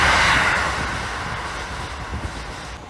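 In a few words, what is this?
train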